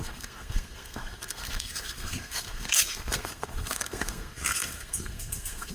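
Footsteps crunching on a dirt and gravel road at walking pace, with two sharp clicks about halfway through, the first the loudest sound.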